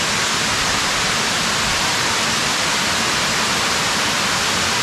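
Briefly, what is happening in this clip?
Waterfall dropping into a sinkhole.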